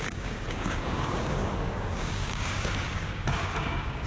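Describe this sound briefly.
Ice hockey practice on a rink: skate blades scraping and carving across the ice in swells, with a few sharp clacks of sticks and puck.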